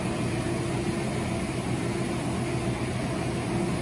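A steady, unchanging machine hum with two held tones, one low and one somewhat higher, over an even background hiss.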